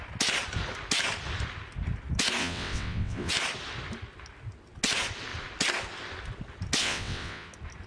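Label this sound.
rifle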